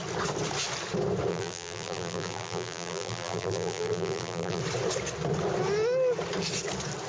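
Steady rush and splash of water around a boat moving through the concrete channel of a water ride, with wind buffeting the microphone.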